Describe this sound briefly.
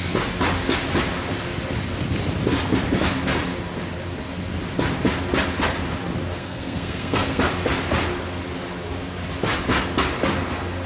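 Freight train of coal hopper cars rolling past.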